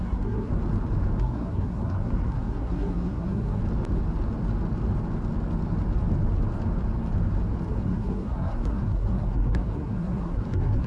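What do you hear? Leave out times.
Steady road noise inside the cabin of a Honda Fit cruising at expressway speed on a rain-soaked road: tyres running through water, with the engine underneath.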